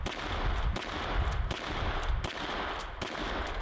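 A rifle fired in quick succession, about six shots roughly two-thirds of a second apart, over a steady loud hiss that cuts off abruptly just before the end.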